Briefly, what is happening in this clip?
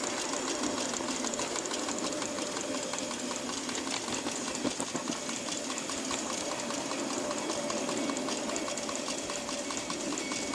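A 7.5-inch-gauge 2-6-0 live steam locomotive running: a steady, fast mechanical beat with the rumble of the train on the rails.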